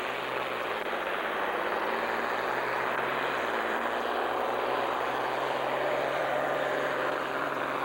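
Farm tractor's diesel engine running at full throttle under heavy load as it drags a weight-transfer pulling sled, a loud, steady drone with no let-up in pitch.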